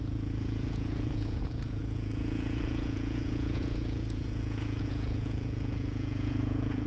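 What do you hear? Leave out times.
Quad bike (ATV) engine running steadily while being ridden.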